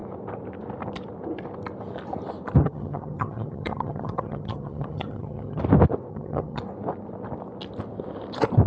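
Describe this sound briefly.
Someone slurping and chewing fried udon noodles close to the microphone.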